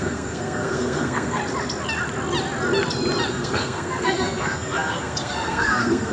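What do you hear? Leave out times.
Many wild birds calling over each other in a swamp, a busy chorus of short squawks and chirps that overlap and never stop.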